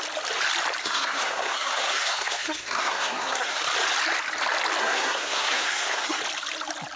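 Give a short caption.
Muddy water sloshing and pouring back out through the holes of a plastic basket as it is scooped through a shallow, muddy rice-field pool, with splashing from wading feet.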